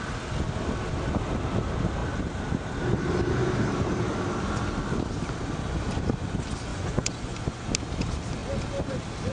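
Low, steady rumble of a car rolling slowly along the road, with wind on the microphone.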